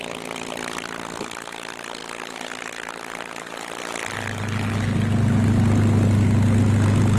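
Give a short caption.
P-51D Mustang's Packard Merlin V-12 engine being started.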